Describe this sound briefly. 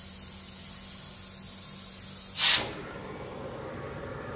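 A steady hiss.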